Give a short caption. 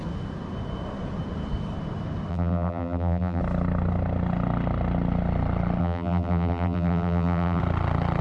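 Helicopter close by, its rotor and engine running with a steady low beat.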